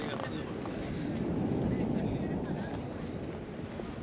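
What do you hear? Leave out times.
Outdoor street ambience heard through a moving action camera: wind buffeting the microphone in uneven gusts, with passers-by's voices and traffic in the background.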